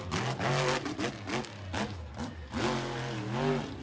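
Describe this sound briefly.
Monster truck engine revving hard. It climbs and holds at high revs.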